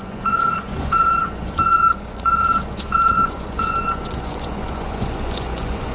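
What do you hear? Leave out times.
Case wheel loader pushing snow: its diesel engine runs steadily while a backup alarm beeps.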